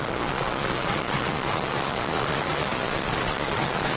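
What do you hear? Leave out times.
River tour boat under way: a steady low engine hum beneath a constant rushing noise of wind and water.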